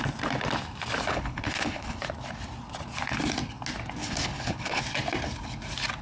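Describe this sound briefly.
A sheet of origami paper being folded and creased by hand: crisp crinkling and rustling with sharp little crackles, coming in irregular runs with short pauses between them.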